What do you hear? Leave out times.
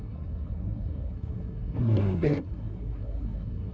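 Steady low rumble of a vehicle driving on a wet road, heard from inside the cabin: tyre and engine noise.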